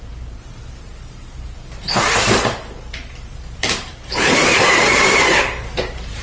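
Power drill with a hex bit driving screws into the bed frame: a short burst about one and a half seconds in, a click, then a longer run of about a second and a half with a steady whine.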